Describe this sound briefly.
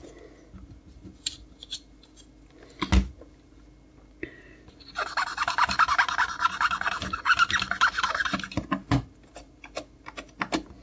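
Wet cotton bud scrubbing the metal and plastic frame of an Amiga A600's floppy drive.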